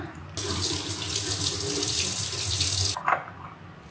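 Kitchen tap running into a stainless steel sink as a medicine dropper is rinsed: the water comes on about half a second in and is shut off a little after three seconds, followed by a short knock.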